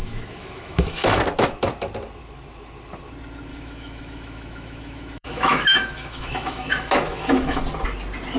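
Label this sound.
trailer hardware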